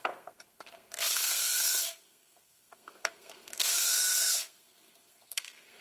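Ridgid cordless drill-driver run in two short bursts of about a second each, backing out the screws of a plastic drill housing. Its motor whine rises slightly as it spins up. Light clicks of handling come between the bursts.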